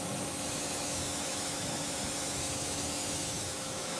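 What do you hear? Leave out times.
Pressure washer spraying a jet of water onto a car wheel and tyre, rinsing off the soap: a loud, steady hiss of spray with the pump's hum underneath.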